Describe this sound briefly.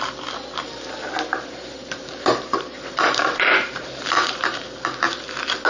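Purple foam-bead clay being squeezed and pulled apart by hand.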